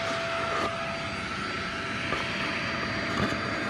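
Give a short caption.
Workzone 1200-watt ash and coarse-dirt vacuum switched on, its motor winding up within a moment to a steady whine over the rush of suction.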